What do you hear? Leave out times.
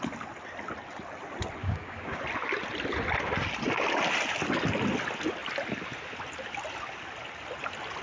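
Shallow river water running over stones.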